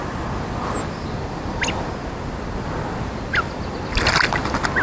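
An American robin splashing briefly in a shallow bird bath about four and a half seconds in, the loudest sound, among a few short, sharp, falling bird chirps that come every second or two.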